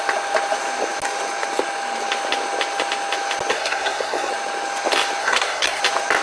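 Gloved hands working over a slate clock case: scattered small clicks and knocks with some rubbing, busiest about two-thirds of the way through, over a steady faint hum.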